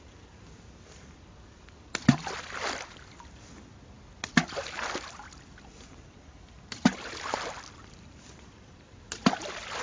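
Four balls of groundbait thrown into the river one after another, each landing with a sharp plop and a short splash, about every two and a half seconds.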